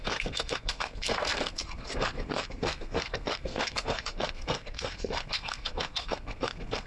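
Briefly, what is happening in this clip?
Close-miked chewing of crisp fried perilla, flaxseed and chili crisp: rapid, irregular crunches and crackles.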